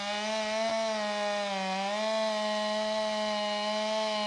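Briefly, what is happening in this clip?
Stihl MS462 two-stroke chainsaw fitted with a Bark Breaker aftermarket exhaust, running at full throttle while cutting into the trunk of a large hardwood tree, with a steady high engine note.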